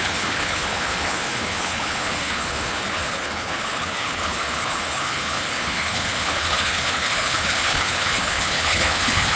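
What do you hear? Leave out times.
Lionel O-27 model steam locomotive and train running on three-rail tinplate track, a steady rolling whir of motor and wheels.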